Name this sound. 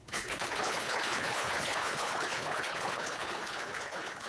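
applause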